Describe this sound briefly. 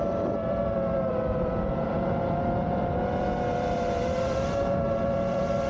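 Brushless motors and propellers of a 5-inch FPV quadcopter whining in flight, heard from a camera mounted on the quad: several close tones that waver up and down with the throttle over a steady rush of prop wash.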